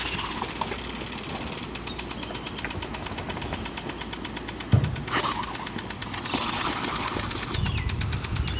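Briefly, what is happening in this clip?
Lawn sprinkler head spraying.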